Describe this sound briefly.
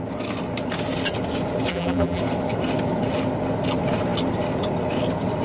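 A mouthful of Cap'n Crunch Cinnamon Roll cereal in milk being chewed: wet squishing with scattered sharper crunches. A steady low hum runs underneath.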